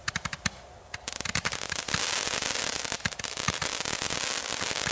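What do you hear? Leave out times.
A 140-shot Roman candle firing.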